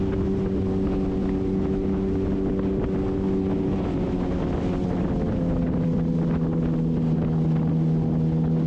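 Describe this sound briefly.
Motorboat engine running steadily through river rapids over rushing water and wind on the microphone.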